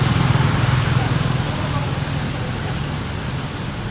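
Steady high-pitched insect drone, one unbroken tone like a cricket's, over a low rumble that eases after about a second.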